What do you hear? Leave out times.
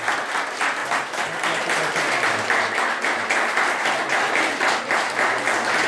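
Audience applauding: a roomful of people clapping steadily and at length.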